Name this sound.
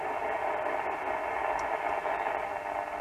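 radio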